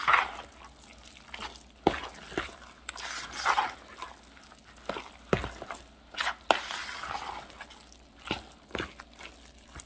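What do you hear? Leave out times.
Metal spoon stirring a wet cornbread dressing mixture in a bowl: irregular soft squelches and scrapes, with occasional sharp clicks of the spoon against the bowl.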